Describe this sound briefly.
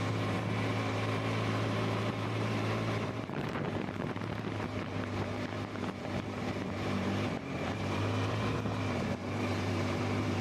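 Hammerhead go-kart's small petrol engine running while the kart is driven, heard from the seat: a steady hum that eases off and picks back up several times as the throttle is let off and opened again.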